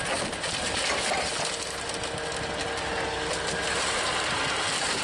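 Peugeot 106 car body being crushed and folded by an excavator bucket: sheet metal and glass crunching and crackling in many small cracks. The excavator's air-cooled Deutz three-cylinder diesel runs underneath.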